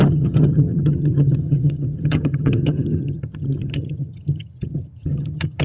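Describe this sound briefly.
Muffled underwater noise picked up by a submerged camera: irregular low rumbling surges of water moving around the camera.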